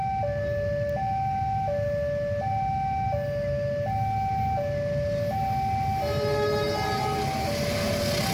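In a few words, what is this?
crossing alarm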